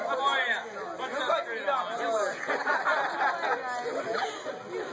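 Overlapping chatter of a group of teenage boys, several voices talking and calling out over each other at once.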